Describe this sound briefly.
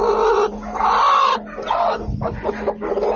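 Chickens calling.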